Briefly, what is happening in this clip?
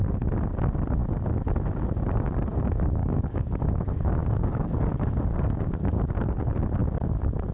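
Wind buffeting the microphone on a moving motorcycle, a steady rushing noise, with the Royal Enfield Himalayan 450's engine running underneath.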